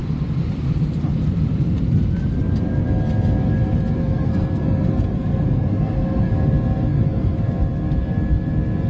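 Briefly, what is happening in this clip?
Airbus A320's twin jet engines spooling up for the takeoff roll, heard inside the cabin.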